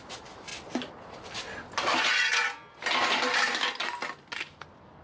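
Lengths of extruded 6063 aluminum clinking and clattering against each other as they are handled and shifted in a pile. Two longer spells of louder metal scraping and rattling come in the middle.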